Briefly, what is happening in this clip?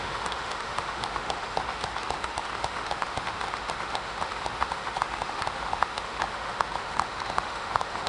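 A large audience applauding: many hands clapping in a dense, steady wash.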